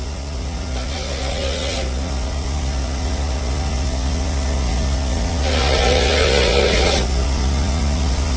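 Bench grinder running with a steady hum, and three bouts of scraping hiss, each a second or so long, as the spark tester's small metal tips are held against the spinning wheel to clean and shine them.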